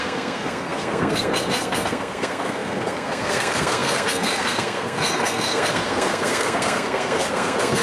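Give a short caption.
VIA Rail passenger train backing slowly through station trackwork.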